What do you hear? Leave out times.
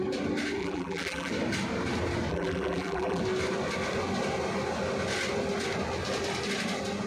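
A vehicle driving along a road, heard from inside: the engine hums steadily, with frequent short clatters and knocks from the body.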